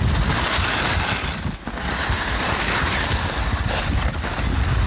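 Wind buffeting the microphone in a steady low rumble, with the hiss of skis sliding over snow on a downhill run, easing briefly about two seconds in.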